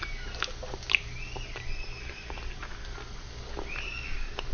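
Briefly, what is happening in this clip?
A person chewing a mouthful of kinche (cracked grain) scrambled with egg while tasting it for salt: soft clicks and smacks of the mouth. A few faint high squeaks rise and fall over the chewing.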